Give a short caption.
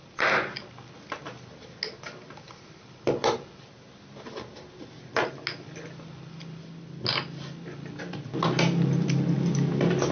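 Clicks and clinks of a steel watch, its bracelet and small tools being handled and set down on a bench mat.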